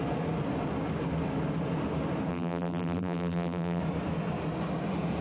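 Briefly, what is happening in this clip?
Envirosystem AirWall 10,000 CFM dust collector running: its blower gives a loud, steady hum over a rush of moving air.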